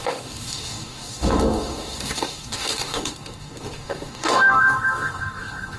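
A wooden box being handled: a dull thump, a few small clicks, then a sharp knock followed by a steady ringing tone held for about three seconds.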